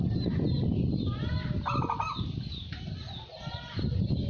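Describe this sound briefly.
Zebra dove (perkutut) cooing.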